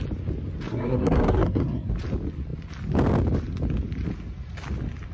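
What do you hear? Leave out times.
Wind buffeting a phone's microphone: a loud, low, steady rush.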